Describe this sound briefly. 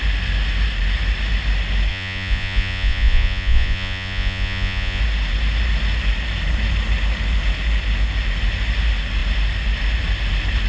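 Steady rumble of a car driving on the road, deep and even, with a constant hiss of tyre and wind noise over it.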